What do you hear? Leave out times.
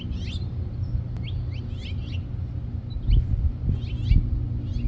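Birds chirping: short, high, quickly falling chips in little clusters of two to four, scattered throughout, over a steady low hum.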